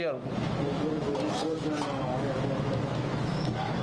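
A man talking, over a steady low background hum.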